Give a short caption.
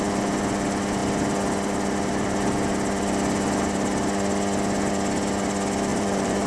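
Mosquito ultralight helicopter's engine and rotor running steadily in flight, heard from on board as a steady drone.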